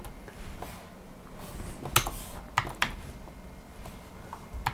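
Computer keyboard typing: irregular key clicks in small bursts with short pauses between them.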